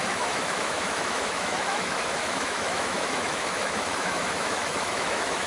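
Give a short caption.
Shallow, rocky river rushing steadily through white-water riffles.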